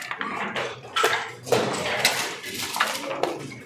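Backgammon checkers and dice clacking on the board during fast play: several sharp clicks.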